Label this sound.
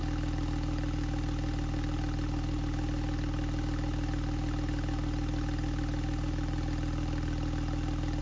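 car engine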